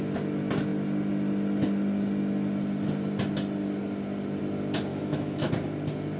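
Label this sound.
popcorn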